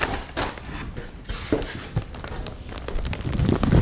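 Packaging rustling and crinkling as a laptop is lifted out of its cardboard shipping box and packing insert, a string of small irregular crackles with a louder cluster near the end.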